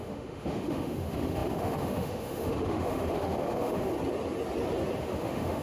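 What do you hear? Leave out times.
Electric commuter trains moving past at close range along a station platform.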